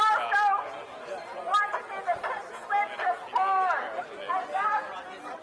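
Speech only: people in a crowd talking and chattering, with voices overlapping.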